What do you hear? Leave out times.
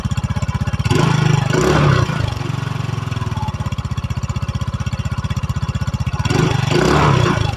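A 125 cc fuel-injected scooter engine starts and settles to a steady idle.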